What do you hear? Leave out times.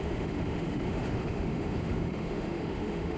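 Steady wind and road noise on a helmet-mounted camera while riding a Honda Dio scooter, its engine running underneath at an even pace.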